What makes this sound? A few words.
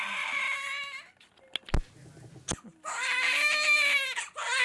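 baby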